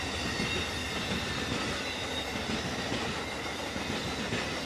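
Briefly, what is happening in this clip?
Amtrak Northeast Regional passenger train passing close by behind a GE Genesis diesel locomotive.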